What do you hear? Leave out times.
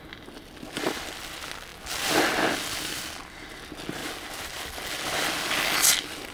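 Wet sponges squeezed by hand in a basin of soapy laundry-detergent water.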